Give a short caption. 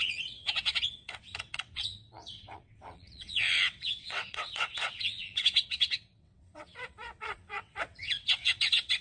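Male Javan myna (jalak kebo) singing: long runs of rapid, chattering and squawking notes, with a few short pauses between runs.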